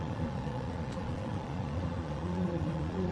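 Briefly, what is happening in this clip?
Steady mechanical hum of running machinery with a couple of constant tones. Several light clicks of metal parts being handled sound through it.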